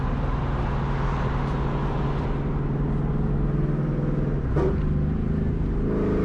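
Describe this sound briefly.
A 2004 Mustang GT's 4.6-litre V8 running through a Borla ATAK cat-back exhaust, heard from inside the cabin while cruising at light throttle, the gentle everyday driving that keeps this exhaust quiet.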